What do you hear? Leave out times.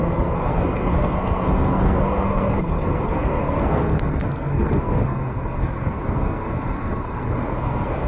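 Alpine A110S sports car running at speed on a track.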